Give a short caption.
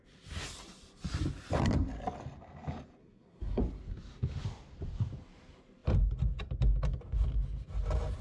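Hands working at a dishwasher's drain hose connection underneath the unit: irregular rubbing, scraping and knocking handling noise.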